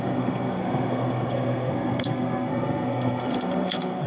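A few light, sharp clicks: one about two seconds in, then a quick run of five or six near the end, over a faint steady hum.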